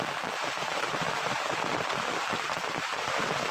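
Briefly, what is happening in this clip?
Heavy rain falling steadily: a dense, even hiss of countless drops with no letup.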